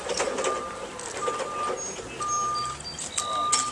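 Rollback tow truck's backup alarm beeping about once a second over the truck's running engine, with a few sharp metal clanks as the wrecked pickup is loaded onto the tilted bed. The engine hum grows stronger about halfway through.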